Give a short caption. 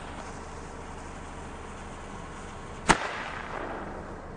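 A lit firecracker fuse hissing.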